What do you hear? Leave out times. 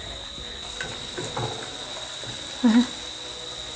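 Makhana (fox nuts) and cashews frying in hot oil in a nonstick pan, a steady sizzle. A thin, steady high-pitched tone runs underneath.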